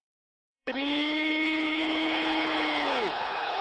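Silence, then about a second in a television commentator's long held goal shout on one steady note for about two and a half seconds, dropping off at the end, over stadium crowd noise.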